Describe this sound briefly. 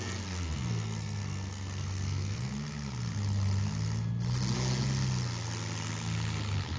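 Engines of several compact demolition derby cars running at once, revving up and falling back again and again as the cars manoeuvre.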